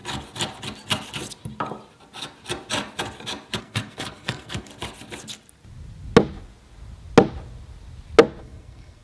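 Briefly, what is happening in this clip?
A framing chisel cutting a mortise in a squared timber. It starts with quick, rapid crackling cuts and scraping through the wood fibres.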